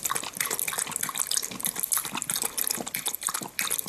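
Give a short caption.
Small dog crunching dry kibble in its bowl, close up, with sharp irregular crunches. Later it laps water from a bowl in quick, even tongue strokes.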